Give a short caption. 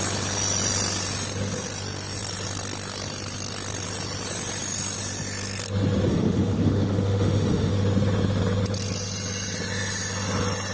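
Motor-driven abrasive grinding wheel running with a steady hum while a leaf-spring steel cleaver blade is ground against the disc to sharpen its edge.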